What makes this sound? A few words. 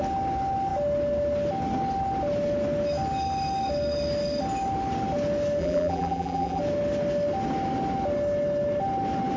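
level crossing alarm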